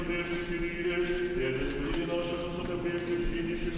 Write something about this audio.
A Sunday in an orthodox church in the south of Russia. Singing, praying, noise
ambience, church, prayer